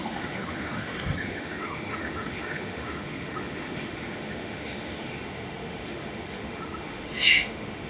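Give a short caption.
Rushing whitewater of the Yellowstone River rapids.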